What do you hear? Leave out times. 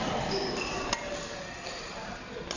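Badminton rackets hitting shuttlecocks again and again in a multi-shuttle feeding drill, with quick footsteps on the court, and voices in the background.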